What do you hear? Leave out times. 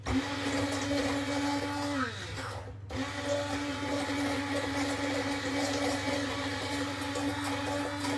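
Electric stick blender puréeing a red pepper dip in a saucepan, its motor whirring in short runs.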